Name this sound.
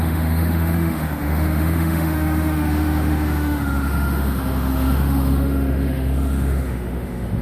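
tractor engine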